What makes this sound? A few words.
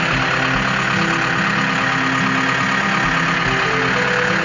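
skid steer engine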